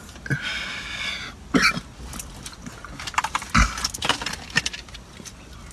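Short coughs from someone smoking a blunt, with two sharp ones about one and a half and three and a half seconds in.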